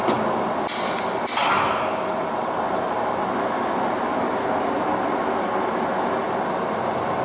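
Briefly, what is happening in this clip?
Vanguard CAK50186di CNC lathe running under power with its chuck spinning: a steady machine hum with a constant high whine.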